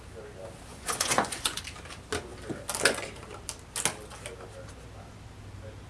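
Quick clicks, taps and rustles of a small toy and its cardboard and plastic packaging being handled, starting about half a second in and stopping about four seconds in.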